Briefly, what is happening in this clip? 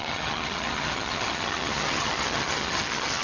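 Small moorland stream rushing and splashing over rocks, a steady water noise that changes level abruptly several times.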